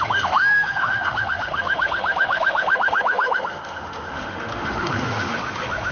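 Police escort siren sweeping up and down, speeding up about a second in to a fast warble of roughly ten sweeps a second. A little under four seconds in it drops in loudness and carries on more faintly.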